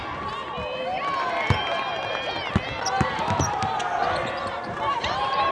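Basketball game sounds on a hardwood court: sneakers squeaking, with a basketball bouncing twice about one and a half and two and a half seconds in.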